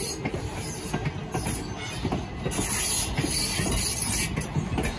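Railroad passenger coaches rolling past, their steel wheels clicking and knocking irregularly over the track over a steady rumble.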